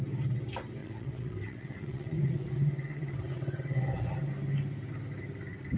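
Light propeller plane flying low overhead, its engine droning with a fast throbbing pulse, louder through the middle and fading near the end.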